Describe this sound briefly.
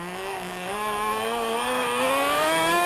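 Small SH .07 two-stroke nitro glow engine with a tuned pipe, converted from an RC car engine, on a model plane held in the hand.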